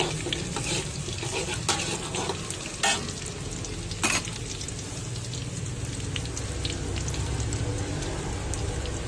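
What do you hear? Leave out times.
Sliced shallots and garlic sizzling in oil in a wok as they are sautéed until fragrant, with a metal spatula stirring them and clinking sharply against the wok now and then.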